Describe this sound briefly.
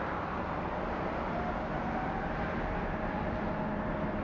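Korean Air Airbus A380-861's four Engine Alliance GP7200 turbofans at takeoff power as it climbs out: a loud, steady jet roar with whining tones that slide slowly in pitch.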